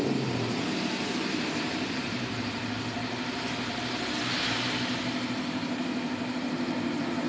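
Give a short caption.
A car engine running at idle, steady, with a few short revs or swells.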